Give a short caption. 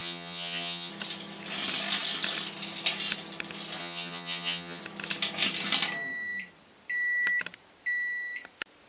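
Microwave oven beeping a few times.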